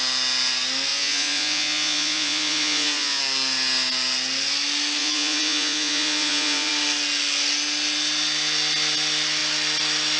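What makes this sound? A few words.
angle grinder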